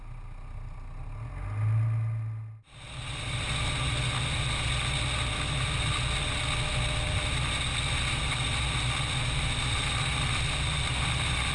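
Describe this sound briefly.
Vehicle engine running steadily while driving, its pitch drifting up and down a little, with wind rush over the microphone.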